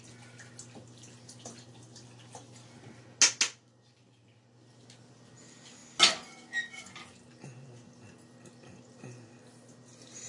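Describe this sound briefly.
A metal ladle and stainless steel pots clinking and scraping as sauce is ladled over rigatoni in a glass baking dish.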